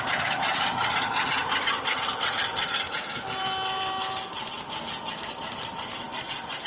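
A model Class 47 diesel locomotive's DCC sound decoder plays a Class 47 diesel engine sound through a small double iPhone speaker, with many fine clicks, as the model passes and draws away. The sound eases from about four seconds in. A brief steady tone of about a second sounds about three seconds in.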